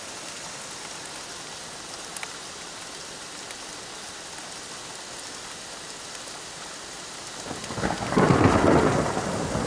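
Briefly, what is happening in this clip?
Heavy rain and hail pelting a windowsill and window glass.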